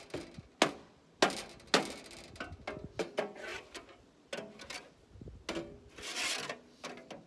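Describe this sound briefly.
A series of irregular sharp knocks and clatters, about a dozen.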